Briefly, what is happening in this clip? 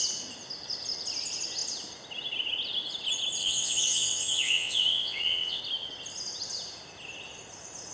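Birdsong: a songbird sings several phrases of high, quick, repeated notes, with short pauses between them.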